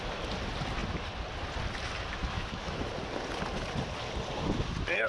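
Strong wind buffeting the microphone, a steady low rumble, over choppy water.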